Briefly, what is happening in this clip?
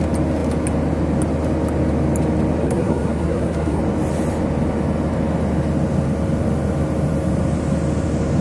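Airliner cabin noise: a steady, even drone with a strong low hum and a few held tones.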